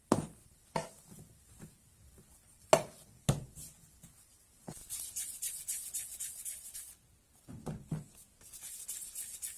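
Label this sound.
dough scraper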